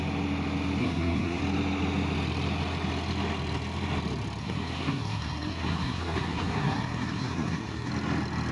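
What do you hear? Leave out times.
Sonalika DI-50 RX tractor's diesel engine running steadily while it pulls a tiller through the mud of a flooded paddy field.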